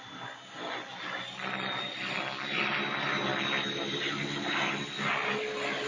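Align T-Rex 700 radio-controlled helicopter flying close overhead: a steady whine of its motor and rotor with a high tone on top, growing louder about half a second in as it comes nearer.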